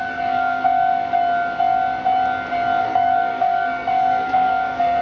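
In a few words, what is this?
crossing bell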